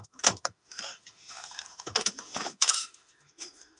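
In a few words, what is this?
handling noise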